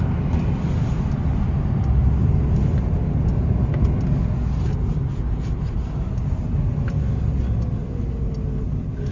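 Alfa Romeo Spider Veloce's 2-litre twin-cam four-cylinder engine and road noise heard from inside the open-top cabin while driving: a steady low drone. Near the end a faint whine falls in pitch.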